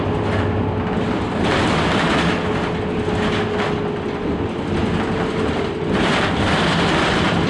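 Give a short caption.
Heuliez GX 327 city bus under way.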